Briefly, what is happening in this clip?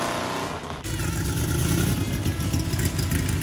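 Loud classic hot rod engines driving past one after another.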